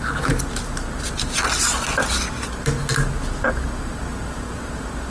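Scattered light clicks and taps as a clear ruler and pencil are handled and repositioned on a cutting mat, stopping a little before three and a half seconds in, over a steady hiss.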